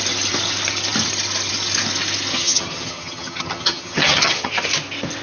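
Water running and gurgling into an aquarium sump from a refill hose, over a steady low hum from the running pumps. A few sharp knocks come about three and a half seconds in.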